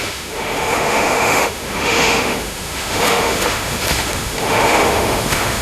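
A woman breathing slowly and audibly through the nose while holding a yoga bridge pose: several quiet, drawn-out inhales and exhales. A couple of faint clicks come about three and four seconds in.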